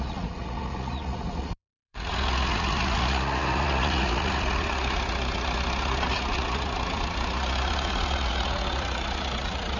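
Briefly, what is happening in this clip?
Diesel engines of a JCB 3DX backhoe loader and a Mahindra Arjun tractor running steadily as the loader's bucket tips sand into the trolley, with a few short knocks.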